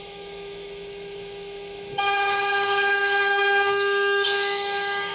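CNC router spindle with a 12 mm HSS end mill whining at speed. About two seconds in, it plunges into the wood and a louder, many-toned whine under load lasts about three seconds. The cut leaves burn marks: the spindle speed is too high for this boring, and the operator then turns it down.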